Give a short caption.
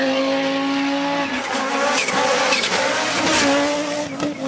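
Group B rally car engines revving hard on gravel special stages, the pitch climbing and dropping through gear changes and lifts, with tyre and gravel noise. The sound breaks off several times as different passes are cut together.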